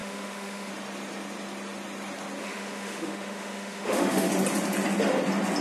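Plano milling machine running with a steady hum. About four seconds in, its T-slot cutter begins cutting into the cast-iron bed and the sound turns louder and rougher, with a scratchy cutting noise.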